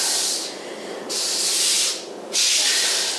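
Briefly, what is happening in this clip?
Exercise sliders under the feet scraping across the floor in a steady rhythm.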